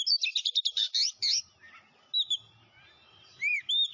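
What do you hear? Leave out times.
Male oriental magpie-robin singing in full voice.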